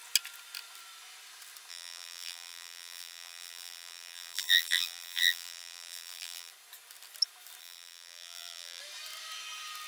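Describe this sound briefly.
Handling noises while makeup is gathered and applied.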